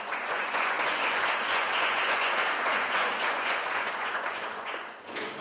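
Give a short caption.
Audience applauding.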